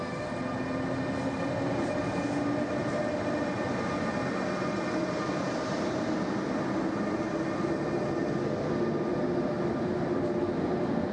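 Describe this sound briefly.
ÖBB class 1116 Taurus electric locomotive's traction converter singing its stepped rising scale, slower than usual as it pulls away with a very long, heavy train.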